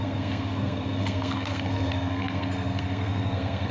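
Front-loading washing machine (7 kg, 1600 rpm) running its intermediate spin, the drum motor giving a steady low hum with a faint high whine. A few light clicks come between about one and two and a half seconds in.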